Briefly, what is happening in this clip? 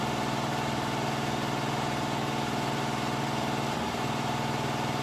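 A Richpeace 12-head flat embroidery machine running a test stitch-out, its many heads stitching together in one steady mechanical drone.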